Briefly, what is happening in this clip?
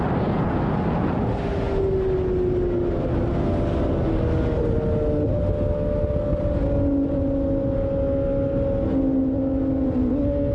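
A Yamaha motorcycle's engine running at road speed.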